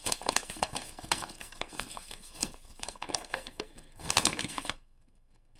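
Folded paper invoice being unfolded and handled: a run of crinkling and crackling, with a louder burst of rustling about four seconds in.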